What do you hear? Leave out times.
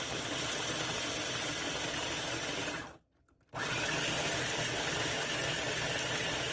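Electric blender chopping nuts, running loud and steady in three long runs.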